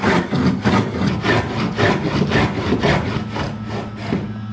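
Dado plane cutting a dado in a pine board in quick short strokes, about three a second, the blade scraping off shavings; the strokes stop about four and a half seconds in. A steady low hum runs underneath.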